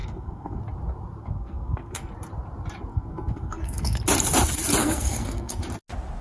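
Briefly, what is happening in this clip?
Metal swing chains jangling and rattling in two spells.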